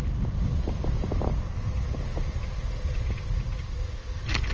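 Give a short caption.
Wind buffeting the microphone with a steady low road rumble as the camera moves along the street.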